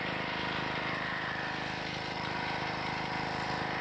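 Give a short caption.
Pressure washer running steadily.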